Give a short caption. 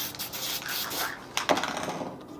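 Aerosol spray paint cans hissing in short, repeated bursts, with frequent clinks and knocks of the metal cans being picked up and set down.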